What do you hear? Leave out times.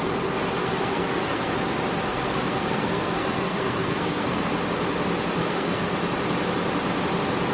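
Steady machinery drone of a high-speed web offset press running, an even rushing noise with a faint constant hum that holds level throughout.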